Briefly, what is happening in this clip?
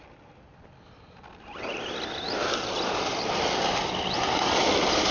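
Electric RC short-course trucks driving on wet asphalt.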